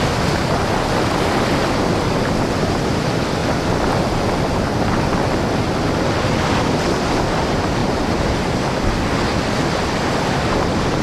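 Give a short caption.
Storm wind and heavy surf: a steady, dense rush of wind and breaking waves pushed up by a storm-driven high tide.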